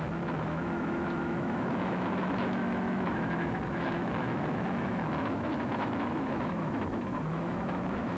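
In-car sound of a Mitsubishi Lancer Evolution rally car at full speed on a gravel stage. The turbocharged four-cylinder engine revs up and down through repeated gear changes over steady road noise. The sound cuts out for an instant near the end.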